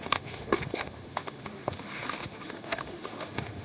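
Clear plastic lure packaging crackling and clicking as it is handled and pried open by hand, in a quick irregular series of sharp clicks.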